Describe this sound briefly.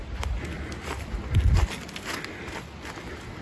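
Footsteps on snow-covered ground.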